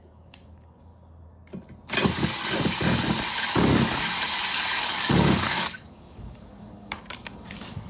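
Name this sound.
power drill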